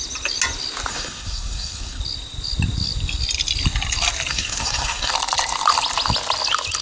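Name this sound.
camp stove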